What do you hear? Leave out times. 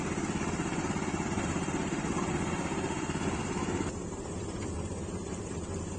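MTZ Belarus walk-behind tractor's engine running steadily while driving along a field track, with a few knocks and rattles over bumps.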